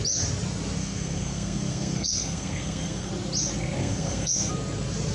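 A bird calling with a short, high chirp five times, irregularly spaced about a second or two apart, over a steady low hum.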